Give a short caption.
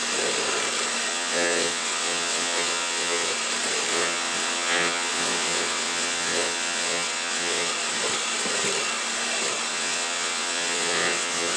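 Electric hand mixer running steadily at speed, its beaters creaming softened butter and sugar in a mixing bowl.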